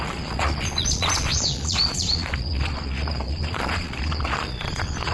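Footsteps along a forest trail, one about every half second, with a burst of quick high bird chirps in the first half.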